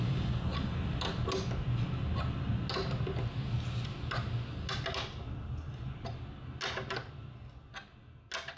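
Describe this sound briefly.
Scattered light clicks and taps of steel hex jam nuts and a wood hanger screw being turned by hand into a pilot hole in plywood, over a steady low hum.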